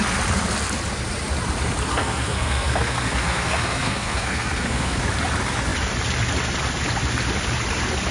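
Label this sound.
water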